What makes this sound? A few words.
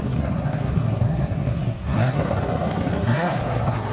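rotary engine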